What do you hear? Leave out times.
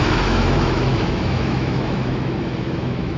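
Diesel engine of a white Nissan light box truck running close by.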